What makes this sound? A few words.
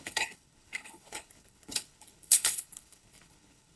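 spoon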